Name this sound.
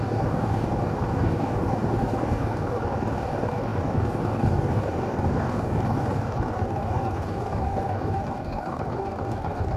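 motorcycle engine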